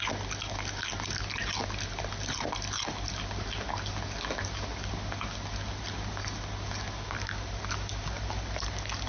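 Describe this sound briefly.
Dog chewing a raw carrot.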